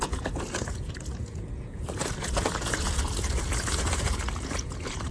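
A 50/50 mix of yellow coolant and distilled water sloshing inside a plastic gallon jug as it is shaken to mix it, with a soft irregular swishing.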